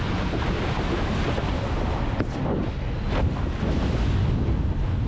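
Wind buffeting a head-mounted action camera's microphone at riding speed on a wakeboard, with water rushing and spraying underneath. There are two short knocks, about two and a half and three and a half seconds in.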